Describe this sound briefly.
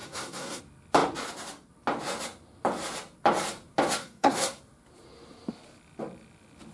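Body filler being spread with a hand spreader over a sanded metal wheel arch: a series of short scraping strokes.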